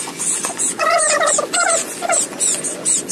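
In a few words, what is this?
animal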